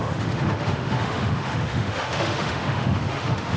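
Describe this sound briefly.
Wind buffeting the microphone in a steady low rush, over the sound of sea water lapping at the shore.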